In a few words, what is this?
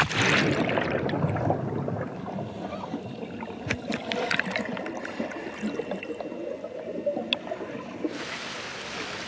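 splash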